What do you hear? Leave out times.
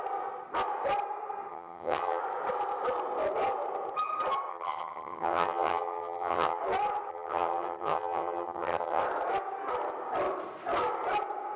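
Several dogs barking, yipping and howling at once, a continuous din of overlapping dog voices punctuated by many sharp barks.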